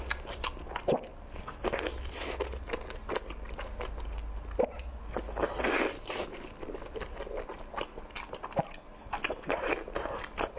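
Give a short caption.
Close-miked eating sounds: biting and chewing strips of chili-sauced pork, a steady stream of short mouth clicks and smacks.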